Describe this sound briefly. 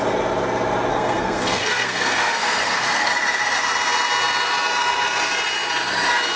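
Ryobi bandsaw running with a steady motor hum.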